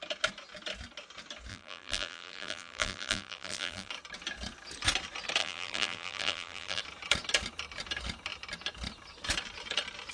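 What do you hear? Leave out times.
1898 Barker hot-tube gas engine running, with a busy, uneven clicking and rattling from its moving parts and sharper knocks mixed in.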